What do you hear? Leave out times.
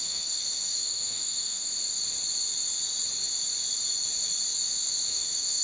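A steady, shrill chorus of insects: a dense high-pitched buzz that holds unchanged, with no separate strikes or ringing standing out.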